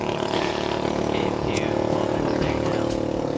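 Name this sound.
motorcycle engine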